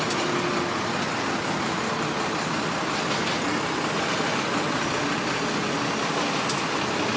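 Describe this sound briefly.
Steady outdoor background noise with vehicle rumble.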